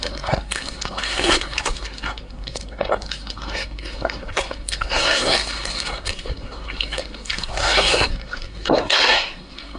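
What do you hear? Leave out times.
Close-miked wet chewing, biting and sucking on braised beef knee bones with tendon, in irregular bursts of varying loudness, played at double speed.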